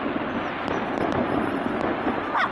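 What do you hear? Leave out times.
Fireworks display.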